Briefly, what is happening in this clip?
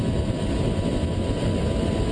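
Onboard sound of a Hobbyking Bixler RC plane in flight: its electric motor and propeller whine over a steady rush of wind on the camera. The motor's pitch steps up and down a few times as the throttle changes.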